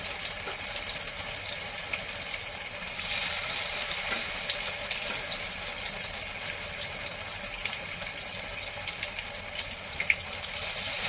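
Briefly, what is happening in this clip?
Flour-and-tapioca-battered tofu deep-frying in hot oil in a wok: a steady sizzle that swells and eases a little.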